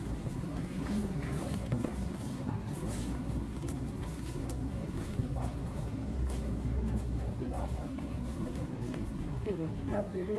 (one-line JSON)
{"title": "The square in front of Confucius temple 孔廟前廣場 - Activity host talking and singing outdoor", "date": "2014-06-28 16:48:00", "description": "Activity host talking and singing outdoor. 戶外歌唱與主持聲", "latitude": "22.99", "longitude": "120.20", "altitude": "20", "timezone": "Asia/Taipei"}